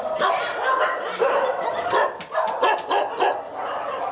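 Several dogs barking and yelping in a kennel, their short barks overlapping in a dense, continuous chorus.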